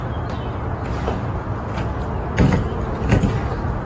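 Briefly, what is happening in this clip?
Ice tools and crampons knocking and scraping on the holds of a dry-tooling wall during a climbing move.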